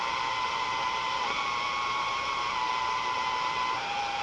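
Old radio receiver giving a steady hiss of static with a whistling tone that jumps up and down between a few pitches every second or so.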